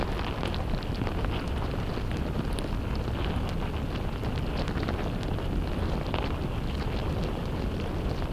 Mizarai, Lithuania, ant nest
through all my years of fieldrecording ants never stop to fascinate me. contact microphones
Alytaus apskritis, Lietuva, 9 September 2022, 11:30